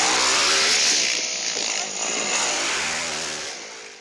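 Motocross dirt bikes racing by on a dirt track, their engines revving loudly with wavering pitch, the noise tapering off near the end.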